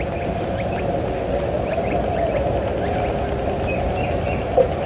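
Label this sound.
birds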